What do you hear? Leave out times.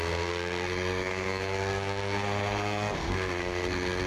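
Yamaha YZF-R3's parallel-twin engine at high revs on track, pitch climbing through the gears with a quick drop at each upshift.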